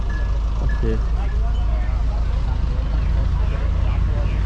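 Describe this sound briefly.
Several people talking in the background over a steady low rumble.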